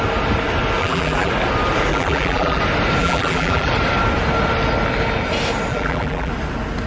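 Mountain bike being ridden along a tarmac path: steady rumble of tyres and riding noise picked up by a camera carried in a pouch on the bike, with a faint steady hum over it.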